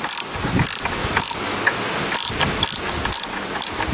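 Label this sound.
screwdriver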